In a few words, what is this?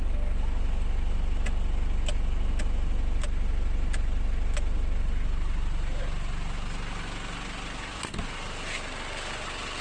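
van engine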